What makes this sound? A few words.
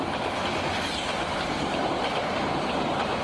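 train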